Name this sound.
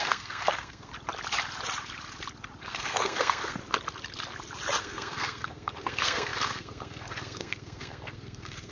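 footsteps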